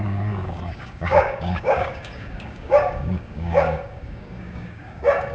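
Golden retriever play-growling in low rumbles, with about six short, sharp barks or yips spread through the growling.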